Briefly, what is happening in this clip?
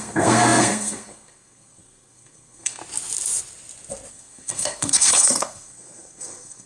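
Maytag MVWX655DW1 top-load washer agitating a load in deep sudsy water.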